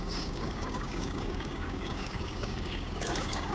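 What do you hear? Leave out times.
Steady low rumble of background noise on the river.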